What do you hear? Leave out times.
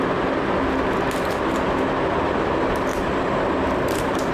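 Steady fan noise with a low hum, and a few faint light clicks.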